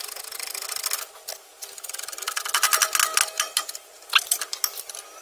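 Rapid metallic clicking and rattling as a 21 mm socket is worked onto a bearing race inside a differential housing on a hydraulic shop press, then brought under the press ram. The clicks come in a fast run at first, then louder and sharper from about one and a half to three and a half seconds in, with a few single clicks near the end.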